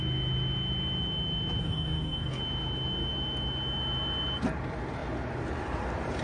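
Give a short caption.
A car's engine running close by as it pulls slowly past, with a steady low hum and road noise.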